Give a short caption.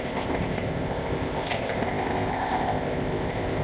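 Rental go-kart engine running hard through a lap, its pitch climbing on each straight and dropping into each corner, over and over.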